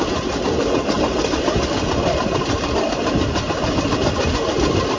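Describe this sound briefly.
A vélorail, a pedal-powered rail cart, rolling along old railway track.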